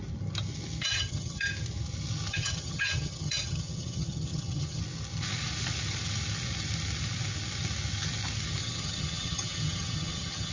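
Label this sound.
frying pan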